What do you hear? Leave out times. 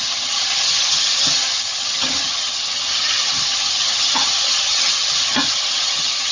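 Shredded bellflower root sizzling in a hot nonstick frying pan while being tossed with two wooden spatulas. A steady frying hiss, with a few light knocks of the wooden spatulas against the pan.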